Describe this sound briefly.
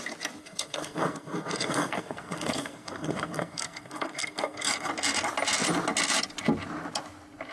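A boxy vintage film device handled close to the microphone.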